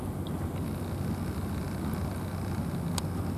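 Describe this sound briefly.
Steady low outdoor background rumble.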